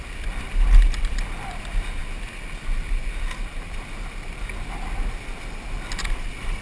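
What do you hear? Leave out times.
Wind buffeting the microphone as a downhill mountain bike descends a dusty dirt trail, growing louder as speed builds. Sharp knocks and rattles from the bike hitting bumps.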